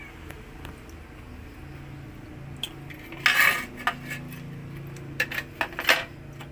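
Metal clatter and sharp clicks from a portable gas stove's metal body and burner parts being handled. There is a louder clatter a little before halfway through, then a string of separate clicks.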